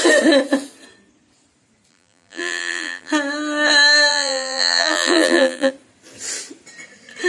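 A woman wailing and crying in grief, in long drawn-out pitched phrases: one at the start, then a second, longer one after a silence of about a second and a half, with a third beginning near the end.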